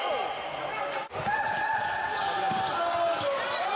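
A futsal ball bouncing and being struck on a wooden indoor court, over spectators' voices. The sound breaks off for a moment about a second in.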